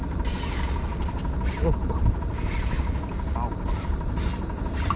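A boat's outboard motor running low and steady nearby, overlaid from about half a second in by a string of short, irregular rasping bursts.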